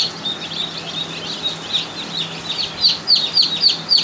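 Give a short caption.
A brood of Commercial Desi chicks peeping, many short high-pitched peeps overlapping.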